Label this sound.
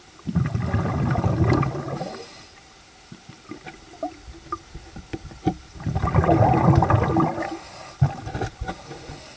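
air bubbles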